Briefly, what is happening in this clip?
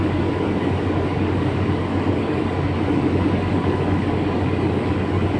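Steady workshop background noise: a continuous machinery rumble with faint steady hums, unchanging throughout.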